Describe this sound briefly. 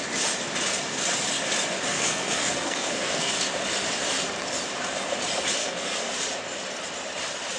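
Freight train of bogie aggregate hopper wagons rolling past, the wheels clattering over rail joints and points in a steady clickety-clack.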